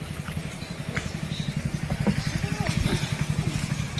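A motor engine running with a low, rapid pulsing, growing slowly louder, with faint voices over it.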